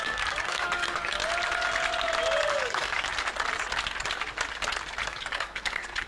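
Audience applauding, a dense patter of many hands clapping that eases off slightly toward the end.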